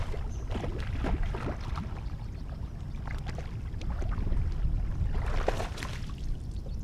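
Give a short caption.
Wind rumbling on the microphone, with a hooked carp splashing at the surface and a man wading in the shallows to land it in a net.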